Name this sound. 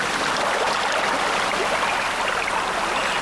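water splashing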